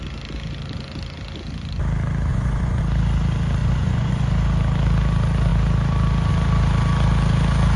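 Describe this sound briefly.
Small garden tractor engine running steadily.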